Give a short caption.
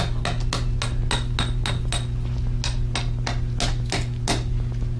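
Small hammer tapping the glassy flux slag off a freshly cast silver button.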